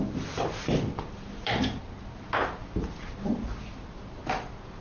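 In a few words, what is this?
kitchen handling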